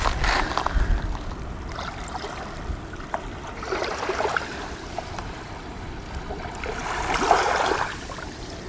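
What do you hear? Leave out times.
Small sea waves washing up over a shore of fine shells and pebbles.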